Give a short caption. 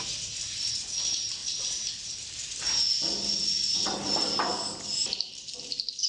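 Dense, continuous high-pitched chirping and twittering of many swiftlets roosting together in a swiftlet house.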